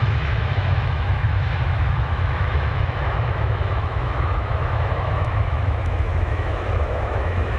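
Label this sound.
jet engine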